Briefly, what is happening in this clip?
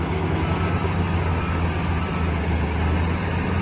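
Shantui crawler bulldozer's diesel engine running steadily under load as the blade pushes a pile of sand.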